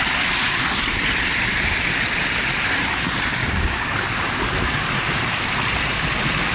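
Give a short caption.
Snowmelt water running steadily as a continuous rushing noise.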